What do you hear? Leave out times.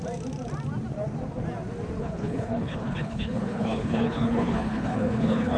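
Several autocross cars racing on a dirt track, engines revving up and falling back as the drivers throttle and lift through the corners.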